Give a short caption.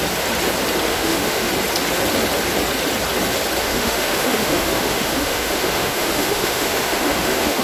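Water spilling and splashing steadily from the scoops of a wooden water-scooping wheel, a continuous rushing patter.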